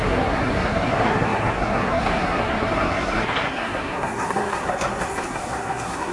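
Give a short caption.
Steady outdoor background noise, a rumbling hiss with no pitch to it.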